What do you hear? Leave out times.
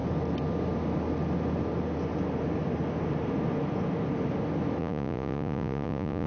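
Cabin noise inside an Airbus A320-family jetliner in flight: the steady drone of the jet engines and rushing airflow, heard from a seat over the wing, with a faint steady whine above it.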